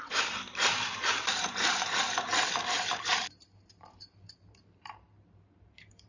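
Hand whisk beating flour into crepe batter in a ceramic bowl: a fast, steady run of whisking strokes against the bowl for about three seconds. It stops abruptly, and a few soft, separate taps of a spoon in the batter follow.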